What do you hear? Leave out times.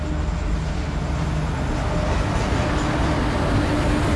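A passenger train pulling into the platform, its locomotive and coaches rolling past close by with a loud, steady rumble.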